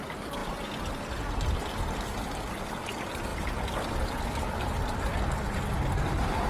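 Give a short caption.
Outdoor city street ambience.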